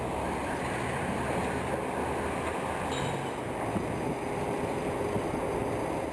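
Steady din of heavy construction machinery running: a low engine rumble with a faint steady whine over it.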